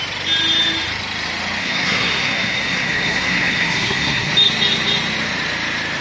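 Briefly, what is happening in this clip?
Motor traffic on a rain-wet street.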